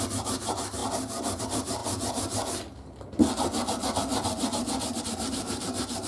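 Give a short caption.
Stick (arc) welding.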